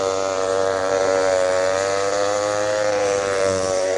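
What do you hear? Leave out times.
Small engine of a homemade motorized bicycle contraption running hard with a steady whine whose pitch drifts slowly up and down with the load.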